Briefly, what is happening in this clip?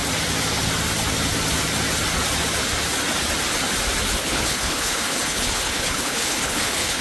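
Seeweidbach waterfall's thin stream of water falling down a rock face, a steady rushing hiss; the falls are running at low flow.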